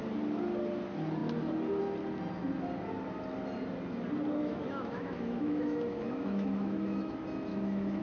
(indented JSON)
{
  "title": "Domplatz, Salzburg, Österreich - Domplatz Salzburg",
  "date": "2021-02-23 15:13:00",
  "description": "Domplatz Salzburg. Streetmusician Harp. People talking.",
  "latitude": "47.80",
  "longitude": "13.05",
  "altitude": "433",
  "timezone": "Europe/Vienna"
}